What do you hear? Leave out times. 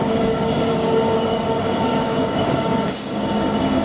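Freight trains passing close by: the steady drone of Class 66 diesel locomotives' engines and the rumble of wagons rolling over the rails.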